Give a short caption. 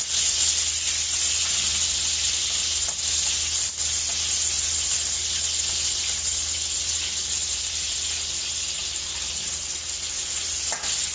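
Garlic frying in hot oil in a wok.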